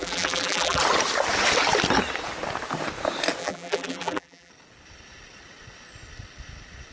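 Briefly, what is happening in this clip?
Water splashing and sloshing around a canoe in a shallow creek, with sharp knocks against the hull.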